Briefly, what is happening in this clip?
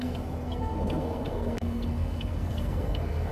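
Low, steady rumble of a car driving along a road.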